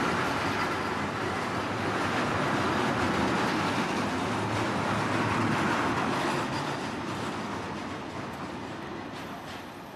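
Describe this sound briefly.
Freight train of cereal hopper wagons rolling past close by.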